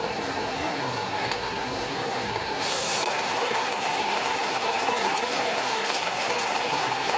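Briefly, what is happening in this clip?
Heavy diesel fire trucks, among them a Tatra fire tanker, running and driving past, a loud steady engine noise with a few short hisses of air.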